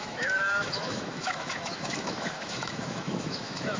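Field hockey sticks striking balls on artificial turf: a scattering of sharp cracks and knocks from the passing drill, with a player's shout about half a second in.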